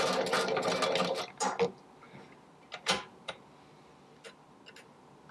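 Chandler CM-591 hand-operated button sewing machine running through its stitch cycle, a dense rapid clatter that stops about one and a half seconds in as the button is finished. A few scattered clicks follow.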